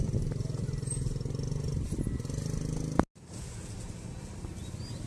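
A steady low engine hum from a running vehicle, with an abrupt cut a little past halfway through, after which the hum carries on slightly quieter.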